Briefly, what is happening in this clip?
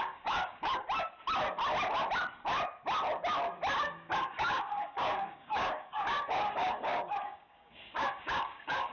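Many kennelled dogs barking at once in a loud, dense chorus of overlapping barks.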